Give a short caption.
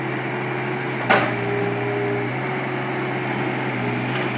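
Mini excavator engine running steadily, its note shifting as the arm works, with about six sharp knocks as the bucket strikes and breaks a concrete block wall, all within the first two thirds.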